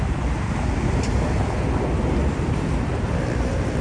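Steady low rumble of road traffic on a city street, with a faint engine hum coming in near the end.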